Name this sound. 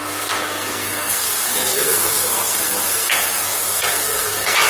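baking tray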